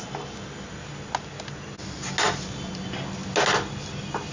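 Wooden spatula stirring a thick maida-and-milk dough in a pan, keeping it from sticking to the bottom, with faint knocks at first and several sharp knocks of the spatula against the pan in the second half.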